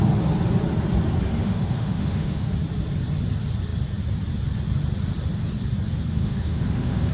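Insects buzzing outdoors: a high-pitched hiss that comes and goes in pulses about once a second, over a low steady rumble.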